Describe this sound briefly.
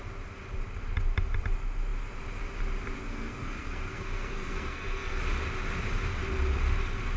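Kawasaki KLR 650's single-cylinder engine running steadily under way on a dirt road, with low rumble of wind on the helmet-mounted microphone; it gets gradually louder as the bike picks up speed.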